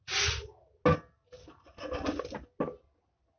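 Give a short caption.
A steel spoon scraping and knocking against metal bowls in quick, irregular strokes as flour is spooned from one bowl into another, some knocks leaving a brief metallic ring.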